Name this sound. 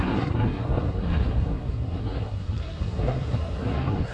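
wind noise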